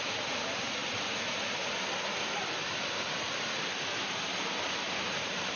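Waterfall pouring onto rocks at close range: a loud, steady rush of falling water with heavy spray.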